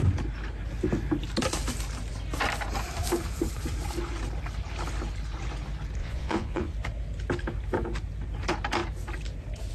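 Herbicide mix being stirred with a wooden stick in plastic buckets: liquid sloshing and pouring, with scattered knocks of the stick and buckets and one sharper knock just past the middle.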